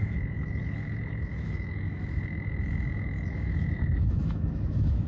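A frog trilling: one long, steady trill held on a single pitch that cuts off about three and a half seconds in, over a low rumble.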